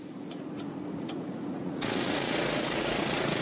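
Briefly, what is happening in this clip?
Pneumatic air hammer rattling against the spider of a rust-seized steering-shaft U-joint in bursts.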